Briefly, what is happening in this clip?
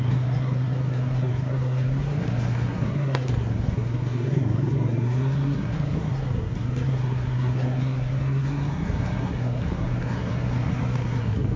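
ATV engine running under steady throttle.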